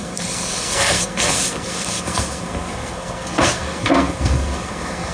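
Watercolour painting tools being handled on a desk: soft brushing and rustling, a faint click, then two sharp taps about half a second apart a little after the middle, followed by a low thud.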